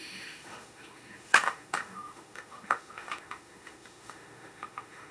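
Scattered sharp clicks and knocks of hard plastic toys being handled and knocked together by a baby, the loudest about one and a half seconds in.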